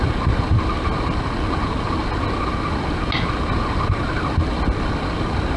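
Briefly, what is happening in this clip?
Soft, irregular low thuds as shredded kataifi dough is pressed down into a ceramic pie dish with a silicone spatula.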